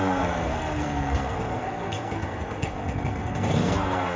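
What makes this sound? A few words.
dirt bike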